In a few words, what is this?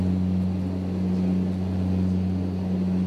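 turboprop engine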